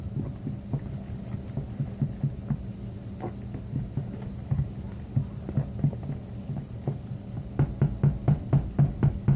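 Metal fork stirring and beating thick hush puppy batter in a plastic bowl: scattered taps and scrapes, then a quick run of louder, even strokes, about five a second, near the end.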